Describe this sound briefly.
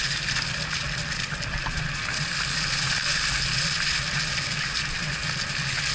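Electric mountain bike being ridden over a rough trail: a steady crunching hiss of the tyres rolling over the surface.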